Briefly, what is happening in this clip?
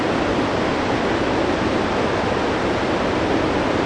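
Steady rushing of a mountain river, an even wash of water noise that does not change.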